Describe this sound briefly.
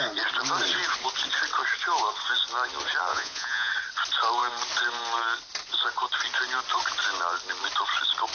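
Speech from a radio broadcast, thin and narrow in sound, over a steady hiss.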